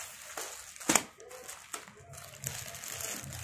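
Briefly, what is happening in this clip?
Rustling and crinkling as a T-shirt is handled on a counter.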